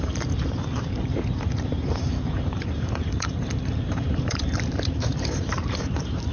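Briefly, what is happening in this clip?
Close-miked biting and chewing of boiled pig cheek.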